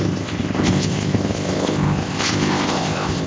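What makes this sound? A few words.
motorcycle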